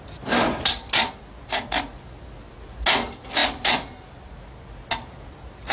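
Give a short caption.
Hard objects handled and knocked about: clusters of sharp clicks, clinks and knocks, two to four at a time with pauses between, as a metal key and the test apparatus are handled by an orangutan.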